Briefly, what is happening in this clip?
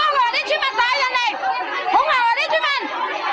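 Many people's voices talking and calling out over one another at once, some raised and high-pitched, in an agitated confrontation.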